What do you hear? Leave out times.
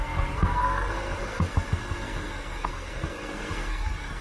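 Motorcycle engine pulling away.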